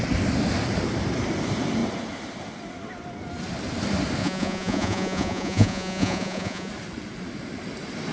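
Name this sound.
waves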